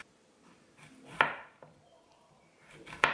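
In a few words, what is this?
knife chopping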